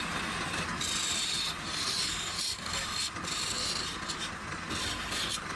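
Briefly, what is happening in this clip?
A hand-held turning tool cutting into the face of a wooden tray spinning on a lathe.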